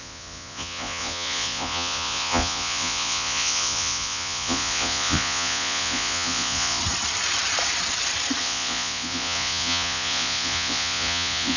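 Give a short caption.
Onions, green chillies and cashews sizzling in hot oil in a nonstick kadai, with the clicks and scrapes of a wooden spatula stirring against the pan.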